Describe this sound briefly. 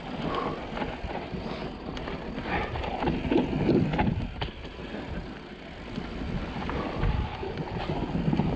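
Mountain bike descending a dirt singletrack: tyres rolling and crunching over dirt and stones, with the bike rattling and clattering over bumps and knocking across wooden plank features.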